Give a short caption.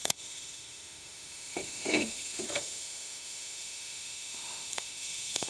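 Scattered metallic clicks and knocks.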